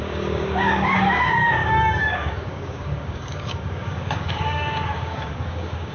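A rooster crowing: one long crow of about two seconds starting about a second in, then a shorter call near the middle, over a steady low hum.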